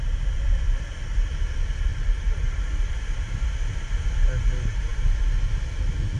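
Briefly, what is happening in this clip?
Wind buffeting the camera microphone over a steady rush of water.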